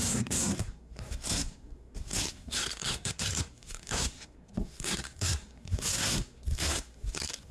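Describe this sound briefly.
Black hook-and-loop (Velcro) straps ripped apart over and over close to the microphone.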